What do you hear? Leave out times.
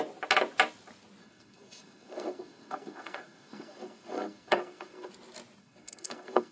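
Alligator clips and their leads being handled and clipped together on a wooden tabletop: irregular metallic clicks, rattles and knocks.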